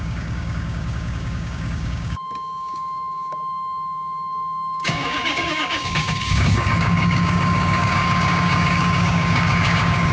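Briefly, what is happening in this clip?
Pickup truck engine idling steadily. After a cut.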